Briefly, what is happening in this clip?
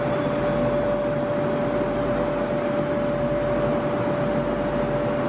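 Hanger-type shot blasting machine running: a loud, steady mechanical hum and rush with one constant mid-pitched whine over it.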